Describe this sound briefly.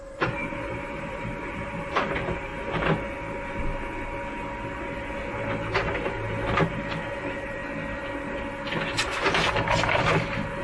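Samsung ML-1630 laser printer running a print job.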